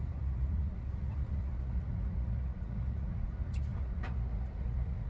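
Kenworth truck's diesel engine running steadily, heard from inside the cab as the truck rolls slowly in stop-start traffic. A little under four seconds in come two brief sharp sounds about half a second apart.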